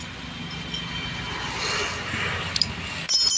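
Steel differential gear parts of a truck clinking as they are handled and fitted into the carrier: one click about two and a half seconds in, then a quick cluster of metallic clinks with a short ring near the end. A steady low background rumble runs underneath.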